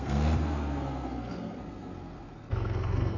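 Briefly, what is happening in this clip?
A few faint clicks at the dashboard controls.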